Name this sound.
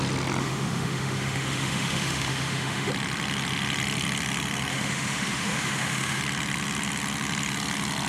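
airplane engine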